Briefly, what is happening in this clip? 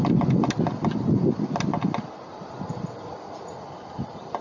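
Blue tit pecking at the wooden rim of a nest box's entrance hole: several runs of rapid sharp taps.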